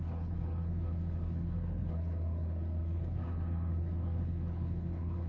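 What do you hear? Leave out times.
Avant 528 compact loader's diesel engine running steadily as it carries a pallet of beehives.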